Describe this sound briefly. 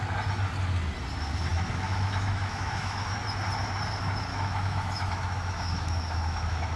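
Heavy earthmoving machinery's diesel engine running steadily at work, its low note shifting now and then.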